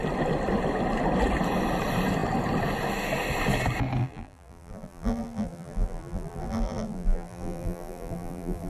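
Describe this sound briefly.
Underwater sound picked up by a diver's camera.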